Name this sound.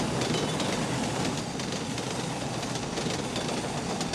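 rumble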